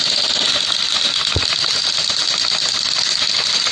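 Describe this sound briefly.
Battery-powered toy trains running on plastic track: the small electric motors whir with a fast, steady clicking rattle of gears and wheels that grows louder and fainter as the engines move along. A few sharp clicks stand out.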